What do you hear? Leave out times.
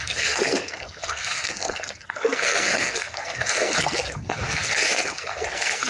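Muddy floodwater running and splashing through a waterlogged crop field, an uneven hiss of water that swells and fades.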